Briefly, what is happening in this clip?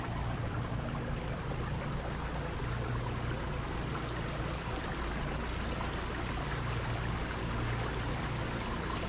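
Wind rushing steadily through the trees' dry autumn leaves, with a low rumble of wind buffeting the microphone.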